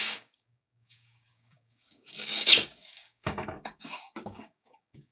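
Cardboard shipping box being handled: a brief scrape as it slides in, a louder rustling scrape about two and a half seconds in, then a quick run of light knocks and rubs as it is set down and turned.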